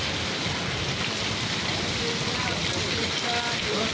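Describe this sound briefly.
Heavy rain pouring steadily onto flooded road and pavement, an even hiss of drops splashing into standing water.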